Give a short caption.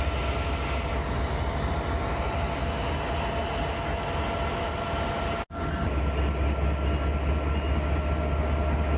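Diesel-electric freight locomotives of a CN train running close by.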